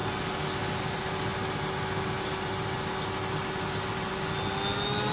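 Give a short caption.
Zanussi front-loading washing machine on a spin with its drum full of suds.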